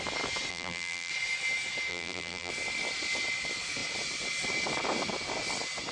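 Jet airliner engines at high power: a steady high whine over a broad rush, with crackling.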